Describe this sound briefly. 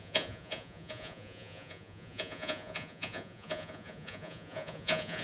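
Irregular small clicks and taps of a screwdriver and gloved fingers working on the parts of an opened VCR chassis, some with a light metallic ring and a few sharper knocks.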